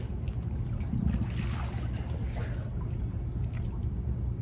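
Pool water splashing and lapping from a swimmer's breaststroke strokes and kicks, a few short splashes at a time, over a steady low hum.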